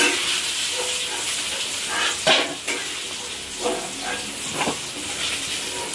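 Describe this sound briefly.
Potatoes sizzling in hot oil in a metal kadai, with a steel spatula scraping and clinking against the pan several times as the fried pieces are lifted out.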